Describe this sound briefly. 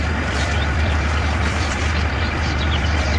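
Outdoor farmyard ambience: a steady low rumble under an even hiss.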